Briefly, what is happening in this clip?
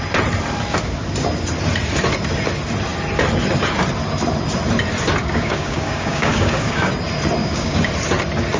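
ZK-660D puzzle box making machine running: a steady mechanical hum with frequent sharp clacks and knocks from its moving parts.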